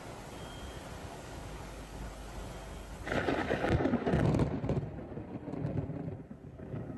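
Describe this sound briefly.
Heavy rain hissing steadily.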